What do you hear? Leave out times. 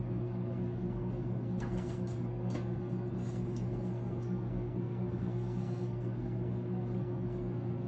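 Steady low hum of kitchen machinery, with a few brief clicks and taps as sashimi slices and garnish are set on a slate plate.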